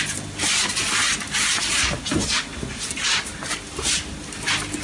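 A Yorkshire terrier puppy's claws scrabbling and skittering on a hardwood floor as it scampers about, in quick irregular scrapes.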